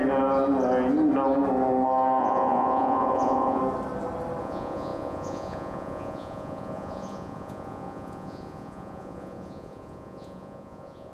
Muharraq, Bahreïn - Appel à la prière 11h36
Muharraq - Jamsheer House - Barhain
Appel à la prière de 11h36
محافظة المحرق, البحرين, 2 June